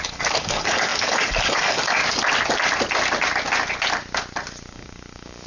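Congregation applauding, a quick patter of many claps that thins out and stops near the end.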